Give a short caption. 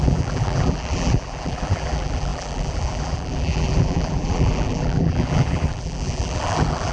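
Wind rushing over the microphone of a GoPro Hero 3+ during a downhill ski run, mixed with skis scraping over icy, granular snow. The rush rises and falls from moment to moment.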